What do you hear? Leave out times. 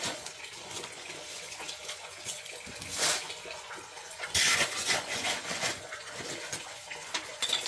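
Water splashing and trickling.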